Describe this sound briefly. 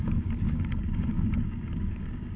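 Motor vehicle engine running while driving along, with road noise.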